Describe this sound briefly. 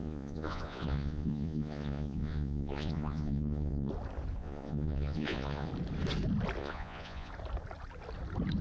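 Lake water sloshing and splashing around a float tube as it moves across choppy water.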